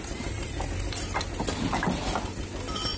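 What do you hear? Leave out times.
Clay bricks knocking and clinking against one another at irregular intervals as they are passed by hand and set down in stacks, over a steady low hum.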